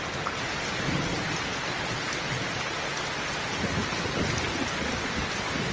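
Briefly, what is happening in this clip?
Heavy rain pouring steadily, with low rumbles of thunder swelling and fading several times.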